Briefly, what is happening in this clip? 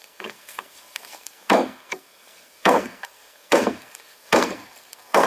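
Axe chopping along the edge of a wooden board to trim it.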